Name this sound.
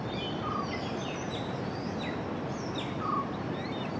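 river and birds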